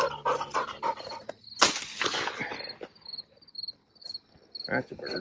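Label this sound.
dog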